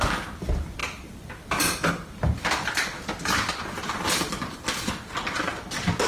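Kitchen items being handled: a string of light knocks, clicks and clinks, the sharpest about one and a half seconds in.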